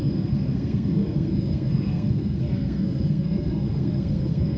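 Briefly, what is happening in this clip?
Steady, loud cabin noise of a Boeing 767 on final approach with flaps extended: a deep rumble of engine and rushing air heard from a window seat over the wing, with a faint thin whine above it.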